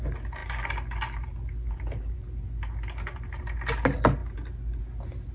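Close-up chewing of fried fast food with the mouth closed: a run of small, irregular crunching and clicking sounds, with louder crackles a little past three and a half seconds in.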